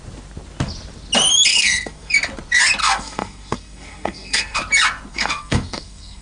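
Heavy iron gates creaking on their hinges: several drawn-out squeals that bend up and down in pitch, with a few dull knocks.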